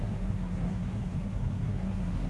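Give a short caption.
Large marine diesel engines running steadily at sea: a deep, even drone with a fast pulse, over the wash of the sea.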